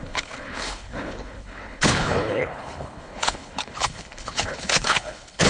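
Two shotgun blasts at close range, about three and a half seconds apart, each trailing off in a long echo: finishing shots on a wounded deer. Short sharp clicks come between the two shots.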